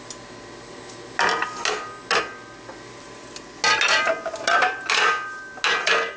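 Glass jam jars clinking and knocking against a metal pot, each knock ringing briefly: three knocks about a second in, a quick cluster from about three and a half to five and a half seconds in, and one last knock at the end.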